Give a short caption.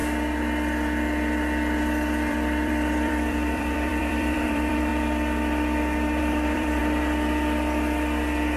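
Truck-mounted mortar pump running with a steady mechanical whine over a low hum.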